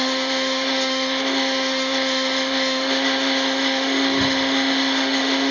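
A household appliance running with a steady whirring drone over a constant hum.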